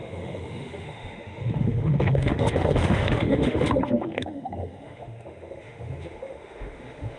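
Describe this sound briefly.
Scuba diver breathing underwater through a regulator.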